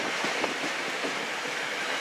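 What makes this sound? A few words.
train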